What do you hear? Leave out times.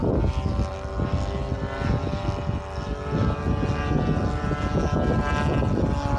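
Large radio-controlled model warbird's engine and propeller droning overhead, the pitch slowly rising and falling as it flies its passes.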